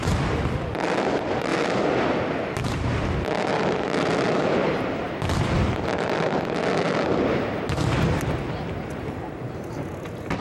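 Aerial fireworks shells bursting: sharp bangs, several in quick succession, between longer stretches of dense crackle.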